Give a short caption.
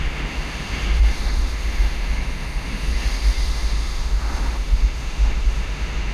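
Wind buffeting the microphone of a camera worn by a snowboarder riding downhill, a heavy gusting rumble, with the hiss and scrape of the snowboard sliding on packed snow swelling and fading through the turns.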